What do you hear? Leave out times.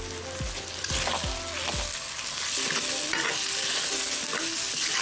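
Hot oil sizzling in an iron kadai as sliced garlic and green chillies fry, stirred with a wooden spatula that scrapes and clicks against the pan.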